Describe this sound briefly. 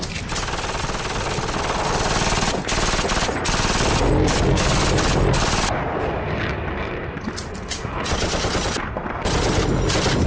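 Automatic gunfire for a staged jungle firefight: rapid machine-gun bursts and shots overlapping almost without a break, with a few short lulls.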